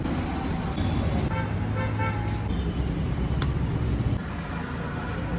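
Steady road-traffic rumble of passing vehicles, with a few short horn toots around one and a half seconds in.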